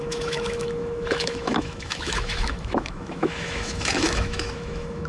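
Water splashing and sloshing, with a few sharp knocks and clicks scattered through, over a faint steady hum.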